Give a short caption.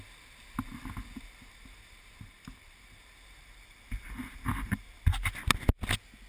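Muddy flash flood rushing through a rocky wash, carrying a dense mat of logs and sticks.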